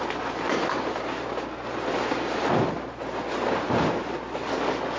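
Latex balloons rubbing and knocking against each other as a small filler balloon is pushed into a balloon garland by hand: four short sharp rubs, two close together just under a second in, one near the middle and one about four seconds in, over a steady low hum.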